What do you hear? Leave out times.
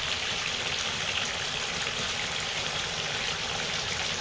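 Bathtub tap running steadily, water gushing into a partly filled tub.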